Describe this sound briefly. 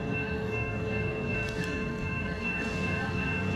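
Railroad crossing warning bells ringing without a break at a pulsing steady pitch, over the low running of a train's diesel engine and a few sharp clicks.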